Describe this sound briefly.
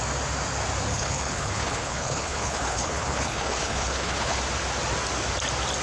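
Steady rushing hiss, like running water.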